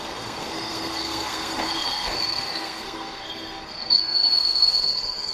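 Moka Railway diesel railcar moving slowly through the station, its steel wheels giving a high, thin squeal that grows much louder about four seconds in.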